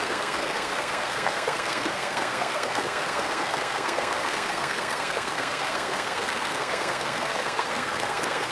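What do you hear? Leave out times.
Steady, even rush of fast-flowing creek water.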